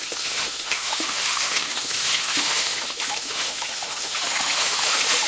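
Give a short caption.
Water running and splashing in a steady rush that swells and eases irregularly.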